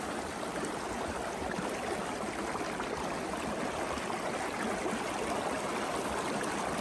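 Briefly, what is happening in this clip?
Shallow river water rushing and gurgling over rocks close to the microphone, loud and steady.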